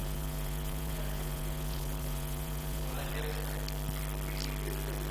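Steady low electrical mains hum with a stack of even overtones.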